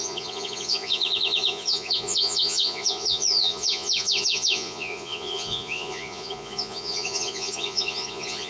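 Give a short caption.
Wild canary singing: bouts of quick twittering phrases and fast trills of rapidly repeated high notes, with short pauses between the bouts.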